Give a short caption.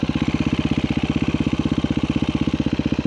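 KTM 350 EXC-F's single-cylinder four-stroke engine.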